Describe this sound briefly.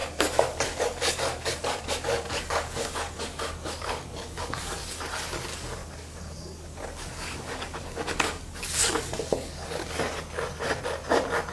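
Scissors snipping through a sheet of paper in a long run of short cuts, with the paper rustling as it is turned to follow the outline of a stencil. A steady low hum runs underneath.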